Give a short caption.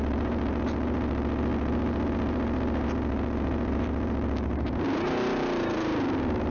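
Aprilia Tuono V4's V4 engine dropping in revs as the bike slows.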